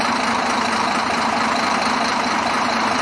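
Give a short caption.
Scania K420IB coach's 13-litre straight-six diesel idling steadily.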